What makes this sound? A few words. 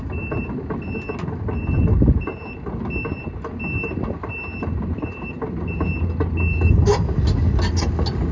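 excavator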